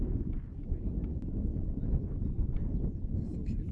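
Wind buffeting the camera's microphone: a loud, uneven low rumble, with a few faint clicks over it.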